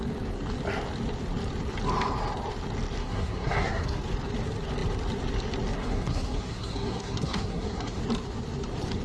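Steady wind and tyre noise on a bike-mounted camera's microphone as a bicycle rolls along a paved road. A few brief sounds rise above it, including two sharp clicks late on.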